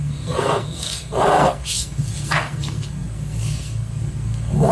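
A few faint, short breaths puffing close to the microphone, with light scrapes of a ruler and pen on paper between them.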